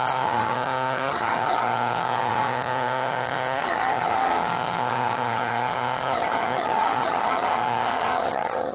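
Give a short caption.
Stihl MS 381 two-stroke chainsaw cutting into a timber beam at high revs, its pitch dipping again and again as the chain bites into the wood.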